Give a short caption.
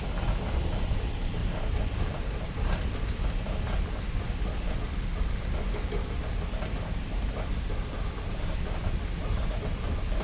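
Passenger train running along the line, heard from inside a carriage: a steady, low rumble of wheels and carriage.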